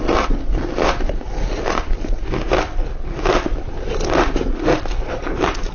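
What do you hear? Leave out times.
Close-miked biting and chewing of soft frozen ice balls coated in green barley powder: dense, irregular crunching and crackling that goes on without a break.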